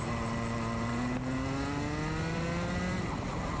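Two-stroke Rotax kart engine heard from an onboard camera, its revs climbing steadily under acceleration for about three seconds, then dropping away sharply near the end as the throttle comes off.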